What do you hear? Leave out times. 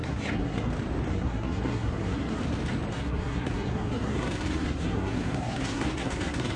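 Steady low rumble of the MV Caledonian Isles' engines and propellers, heard from the open deck during berthing, with an even rushing noise over it.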